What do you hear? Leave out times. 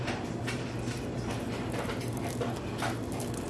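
Light clicks and taps of a cured resin coaster and its plastic mold insert being handled and the insert peeled off.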